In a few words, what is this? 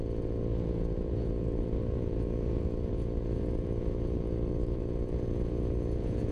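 motorcycle engine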